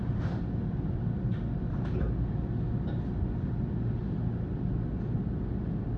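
Steady rumble of an NJ Transit commuter train heard from inside a passenger car, with a few faint clicks and rattles.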